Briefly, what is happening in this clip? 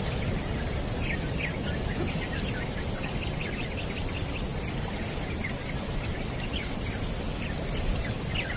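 A steady high-pitched insect drone, like crickets or cicadas, with faint short chirps scattered through it.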